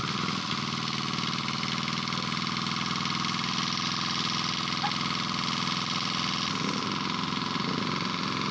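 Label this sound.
tractor engine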